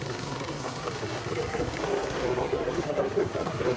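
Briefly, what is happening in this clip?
Engine of a homemade three-wheeled go-kart with a four-speed truck transmission, running as the kart drives.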